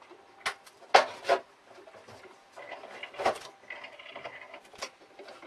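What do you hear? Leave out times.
Irregular wooden knocks, taps and scrapes as a timber newel post and handrail section are handled and carried.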